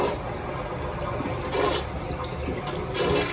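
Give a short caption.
American Standard Cadet 1.6-gallon toilet flushing a bowl packed with toilet paper.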